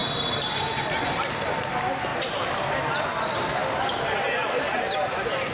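Busy volleyball tournament hall: a babble of many voices over volleyballs bouncing and being struck on hard sport courts. A referee's whistle is held for over a second near the start.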